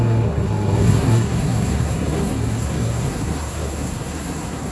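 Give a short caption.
The engine of a Cook's MP-32 portable band sawmill running steadily.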